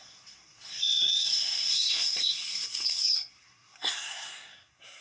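A girl trying to whistle with her fingers at her lips: mostly a loud rush of blown breath, with a few short, thin, high whistle notes breaking through. Two shorter puffs of breath follow.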